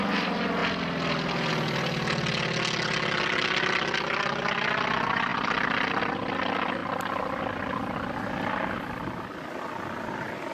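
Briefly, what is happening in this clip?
Nine-cylinder Wright R-1820 Cyclone radial engine and propeller of a North American T-28C Trojan running at display power as it passes overhead.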